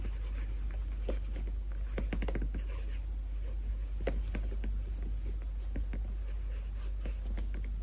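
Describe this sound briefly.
Cloth rubbing shoe wax into the leather toe of a boot: faint, irregular short strokes of rubbing.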